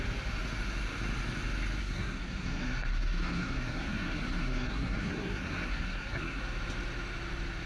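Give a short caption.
Motorcycle engine running in city traffic, with wind buffeting the mounted camera's microphone in uneven low rumbles.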